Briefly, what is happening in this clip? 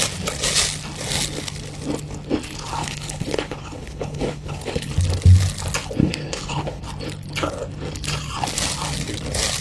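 Hard, dry crunching as buckwheat chunks are bitten and chewed, with the plastic bag around the block crinkling.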